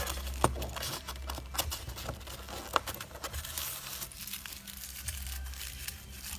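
Crinkling and rustling of packaging as small scale-model parts are unwrapped and handled, with scattered sharper clicks, the two loudest about half a second in and about two and a half seconds in.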